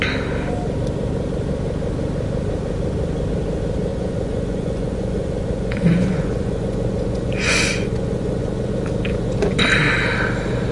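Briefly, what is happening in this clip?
Car engine idling, heard from inside the cabin as a steady low hum.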